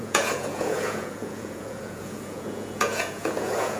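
Metal spatula stirring and scraping through cooked biryani rice in a metal pot: two scooping strokes, one about a third of a second in and another at about three seconds, each with a sharp scrape against the pot.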